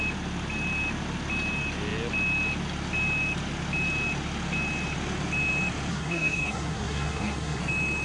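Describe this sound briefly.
Prime Tech PT175 tracked forestry mulcher reversing.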